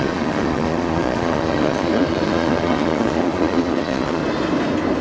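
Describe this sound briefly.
Freight train of tank cars and covered hoppers rolling past: a steady rumble and clatter of steel wheels on the rails, with faint clicks as the wheels cross the rail joints.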